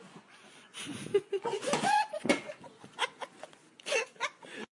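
A person laughing in loud, irregular bursts that cut off suddenly near the end.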